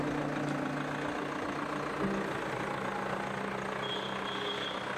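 Road traffic noise of heavy vehicles and engines running steadily, with a low hum whose pitch shifts about two seconds in and a short high beeping near the end.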